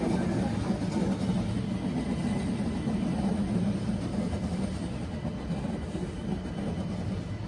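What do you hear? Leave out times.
Electric passenger train running out of the station over the points.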